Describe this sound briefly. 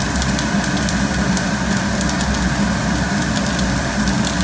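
Fried rice with diced bacon and vegetables sizzling and crackling steadily in a nonstick frying pan while a wooden spatula stirs it.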